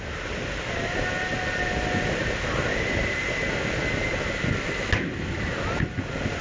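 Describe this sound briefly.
Fireworks display: a steady rushing hiss under sharp bangs of bursting shells.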